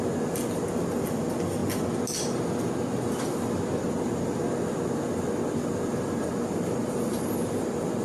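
A few faint clicks and taps of small plastic and metal parts being handled during assembly, the clearest about two seconds in, over a steady low room hiss.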